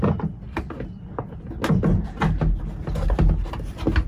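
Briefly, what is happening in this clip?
Hard plastic Volvo Penta engine cover being lowered onto the engine and pressed into place by hand: irregular knocks and clunks.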